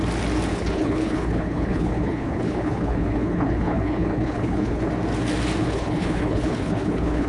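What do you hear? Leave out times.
A steady low hum under soft rustling and handling of plastic wrap and cardboard packaging.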